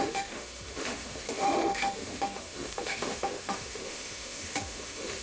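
Steel spatula stirring and scraping around an aluminium pressure cooker pot as a spice paste sizzles in hot oil, with irregular scraping knocks over a steady frying hiss. The masala is being roasted (bhuna) until done.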